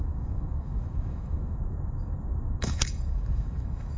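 A slingshot shot: two sharp cracks about a fifth of a second apart near the end, the bands snapping forward on release and then the steel ball striking beside the target. They sound over a steady low background rumble.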